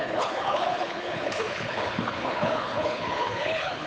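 Spectators' voices talking and calling out at an ice hockey game, with a few sharp knocks of hockey sticks and puck on the ice around the middle.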